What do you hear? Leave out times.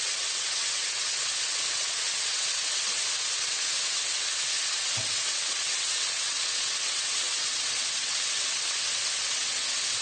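Stir-fry vegetables sizzling in a hot frying pan over a gas flame: a steady, even hiss.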